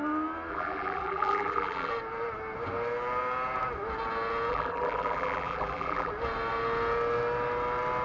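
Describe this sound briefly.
Race car engine heard from on board at full racing revs.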